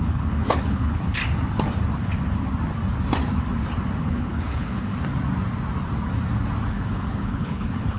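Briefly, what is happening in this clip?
A tennis ball is struck and bounced on a hard court, giving a few sharp, widely spaced pops.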